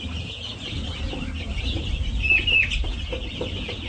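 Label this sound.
chicks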